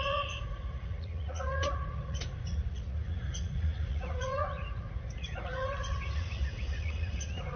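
Wild turkey calling: about five short pitched calls spaced a second or two apart, over a steady low rumble. There is a single sharp click about two seconds in.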